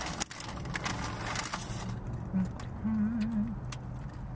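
Close-up chewing of a burrito bite with tortilla chips crunching in it, a burst of crisp crunches in the first couple of seconds. About three seconds in comes a short hummed 'mmm', all over a low steady hum in the car cabin.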